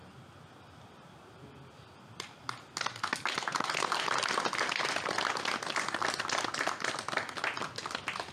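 Audience applauding: a few scattered claps about two seconds in, then many people clapping together, tapering off near the end.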